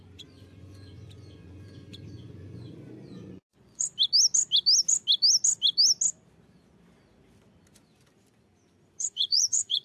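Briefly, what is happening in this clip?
Cinereous tit (gelatik batu) singing.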